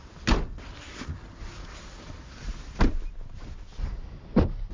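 Car doors being shut: several sharp thuds, the first about half a second in and the rest in the second half.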